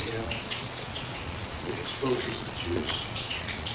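Scattered small crackles and crinkles of thin plastic film as the sealed tops of prefilled communion cups are peeled back.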